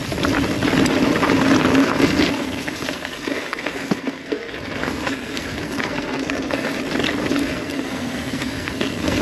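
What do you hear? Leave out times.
Ibis Ripley mountain bike riding a dirt singletrack: knobby tyres rolling over the trail with a steady hum, and the chain and frame clattering over bumps.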